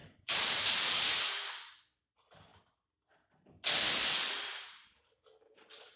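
Impact wrench loosening the lug nuts on a car's front wheel: two bursts of rapid hammering with a hiss, each about a second and a half long, about three seconds apart.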